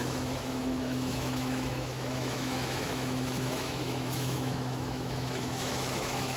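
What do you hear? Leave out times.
Steady low hum of a boat engine running on the water, over the noise of wind and the sea.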